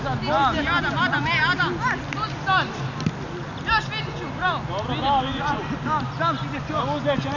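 Young footballers' voices calling and shouting to each other across the pitch during open play, many short calls in quick succession. A couple of short knocks are heard a little before the middle, under a steady low hum.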